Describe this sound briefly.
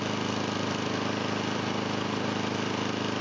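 Kohler 149cc single-cylinder lawn mower engine running loudly and steadily at a constant speed. Its PCV oil drain is plugged, so it is blowing oil out through the PCV vent into the air box.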